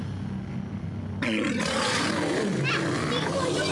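Children growling and shrieking without words, breaking out suddenly about one and a half seconds in over a low steady hum.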